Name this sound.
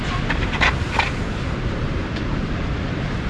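gunshot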